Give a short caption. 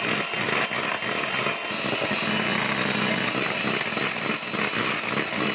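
Electric hand mixer running steadily, its twin beaters whisking egg whites and sugar in a stainless steel bowl into stiff meringue.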